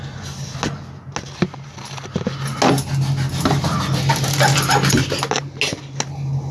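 Knife knocking on a cutting board as brinjals (eggplants) are sliced: irregular sharp taps a second or so apart, over a steady low hum.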